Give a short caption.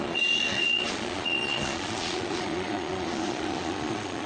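BN T2000 tram.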